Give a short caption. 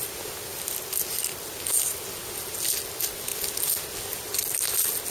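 Deer carcass being butchered by hand: faint, irregular crackling and tearing as meat, fat and membrane are pulled and cut apart from the bone.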